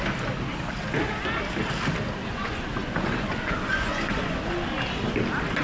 Lake with people sailling small wooden boats, Bom Jesus de Braga Sactuary. Recorded with SD mixpre6 and AT BP4025 XY stereo microphone.
8 September, 16:40